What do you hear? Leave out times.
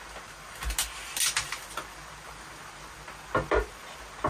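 A few scattered short knocks and clicks of small objects being handled.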